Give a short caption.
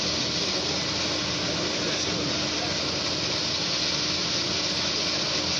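Fire engines running at a large building fire: a steady rushing hiss over a constant hum, with no bangs.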